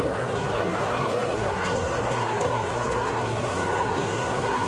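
Motor-driven clay-refining machine, an old horse-drawn mill converted to an engine drive in the 1950s, running steadily as it works lumps of wet clay. It makes a loud, even mechanical rumble with a faint beat about twice a second.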